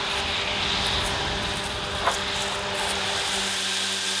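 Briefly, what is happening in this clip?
Tractor engine running steadily under load while driving a front-and-side triple disc mower combination through standing grass, the mower discs adding a broad whirring rush.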